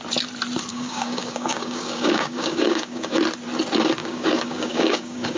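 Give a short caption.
Shaved and crushed ice being bitten and chewed close to the microphone.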